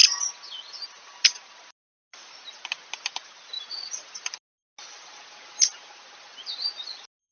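Sharp taps of birds' beaks striking a seed-filled feeder dish. Three loud single taps and a quick run of lighter ones come between faint high chirps of small birds, and the sound breaks off briefly several times.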